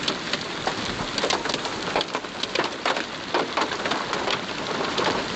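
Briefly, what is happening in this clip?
Rain falling, with many irregular sharp taps of drops striking close by over a steady hiss.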